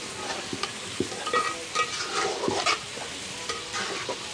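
Metal ladle stirring and scraping food in a large cooking pot, with irregular clinks that ring briefly against the metal, over a steady hiss of food cooking in the pot.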